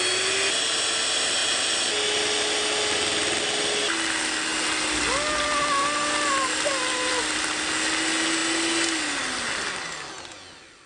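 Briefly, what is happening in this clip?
Electric hand mixer whipping heavy cream in a glass measuring cup to make butter.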